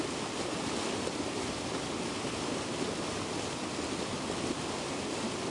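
Steady, loud rushing noise of a snowboard run in bad weather: wind over the microphone and the board sliding on snow.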